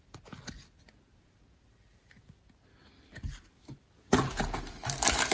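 Foil-wrapped trading card packs rustling and crinkling against a cardboard box as they are pulled out, starting suddenly about three and a half seconds in after a few faint taps.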